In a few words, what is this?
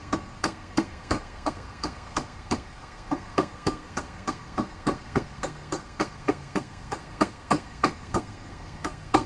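hammer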